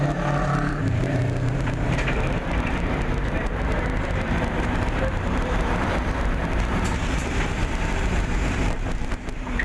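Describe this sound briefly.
Riding inside a moving vehicle: a steady low rumble of engine and road.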